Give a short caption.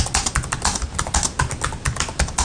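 Typing on a computer keyboard: quick runs of key clicks broken by brief pauses.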